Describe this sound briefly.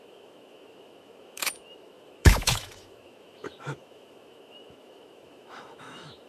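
A steady night chorus of insects.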